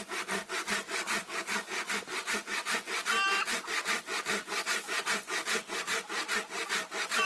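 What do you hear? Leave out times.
Hand saw cutting a wooden beam with quick, steady back-and-forth strokes.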